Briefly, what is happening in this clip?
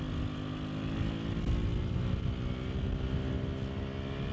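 GY6 150cc four-stroke scooter engine of an off-road go kart pulling at full throttle on a top-speed run. Its note holds nearly steady while the kart gathers speed.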